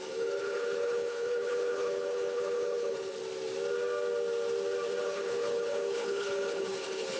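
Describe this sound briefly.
A steady rushing noise builds slowly.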